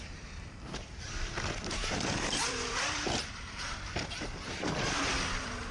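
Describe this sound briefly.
ARRMA Kraton 1/5-scale 8S electric RC truck driven in bursts of throttle on dirt, its Hobbywing 5687 brushless motor's whine rising and dropping with tyres scrabbling through loose dirt. Several sharp knocks are spread through the run.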